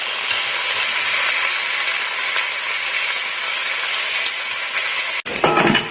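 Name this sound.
frying meat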